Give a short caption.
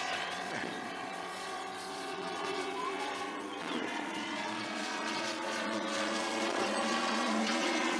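Saito FG-61TS 61cc flat-twin four-stroke petrol engine of a 25% scale Piper Pawnee model plane in flight, turning a 22x10 propeller.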